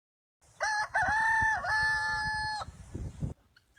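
A rooster crowing once, about two seconds long: the call dips in pitch twice early on, then holds level before stopping, over a faint low rumble.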